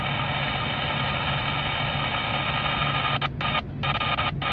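A radio transmission through a small speaker: a hissing burst carrying several steady tones that switches on abruptly, cuts in and out a few times near the end, then stops. A low steady hum of an idling engine runs underneath.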